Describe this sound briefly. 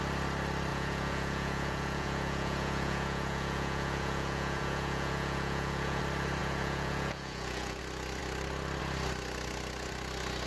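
Saw bench with a large circular blade ripping a santol log lengthwise.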